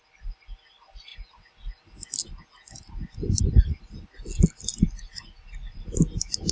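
Hands fastening a leather watch strap and handling packaging close to the microphone: soft rustles, bumps and light clicks, busier and louder from about halfway through. A faint steady whir runs underneath.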